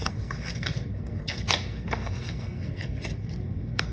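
A paper cut-out circle being folded in half by hand: soft rustling with a few short, crisp crinkles of the paper.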